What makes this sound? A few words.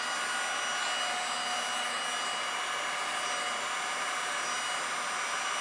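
heat gun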